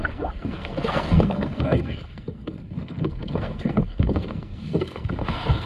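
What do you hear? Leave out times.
A hooked bass splashing at the water's surface as it is netted beside a fishing kayak, with irregular splashes and knocks against the boat.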